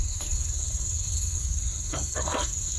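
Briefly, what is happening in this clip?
Insects, crickets by the sound of it, trilling steadily at a high pitch, over a faint low rumble with a few scattered ticks.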